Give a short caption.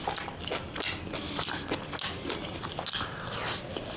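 A person eating close to the microphone: chewing with crisp crunches and many sharp, short mouth clicks.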